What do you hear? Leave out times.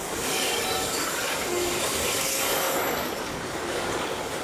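Loaded coal wagons of a long freight train rolling slowly along curving track, steel wheels screeching against the rails in repeated high-pitched bursts over a steady rolling rumble.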